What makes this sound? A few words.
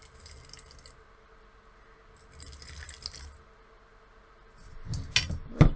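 water pouring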